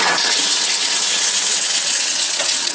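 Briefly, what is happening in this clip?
Bathtub shower running.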